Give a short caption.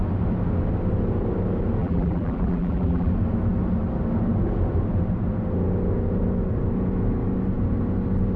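Jaguar F-Type R's supercharged 5.0-litre V8 heard from inside the cabin while driving. The engine note climbs and falls repeatedly as the car accelerates and changes gear.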